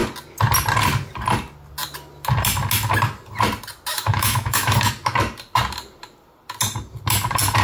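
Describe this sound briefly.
Rapid, irregular metallic clicking of a lock pick working the levers of a Fiam Iseo 6+6 lever lock. It comes in bursts with short pauses.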